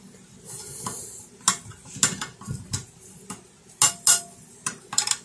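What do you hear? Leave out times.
A screwdriver and metal bracket parts clicking and clinking as a bolt is worked loose on a metal monitor-arm tilt bracket: irregular sharp clicks, a few with a short metallic ring.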